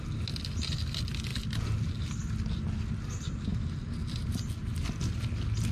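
Small, irregular clicks and crackles of a pocket knife blade cutting and probing into a squash stem, over a low steady rumble. The stem is being slit open to reach and kill a squash vine borer larva inside.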